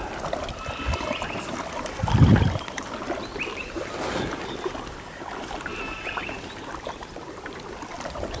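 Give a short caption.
Water lapping against a small boat's hull, with birds calling now and then. A few dull thumps stand out.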